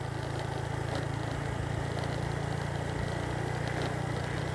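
Engine of a moving road vehicle running steadily, a low drone that grows slightly stronger about three seconds in.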